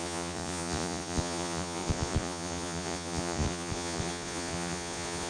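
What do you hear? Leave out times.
MIG welder arc crackling steadily as it welds a seam in 1/8-inch steel strip.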